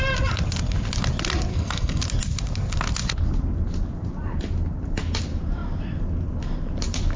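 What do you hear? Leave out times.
Wood campfire of split firewood crackling and popping with sharp, irregular snaps.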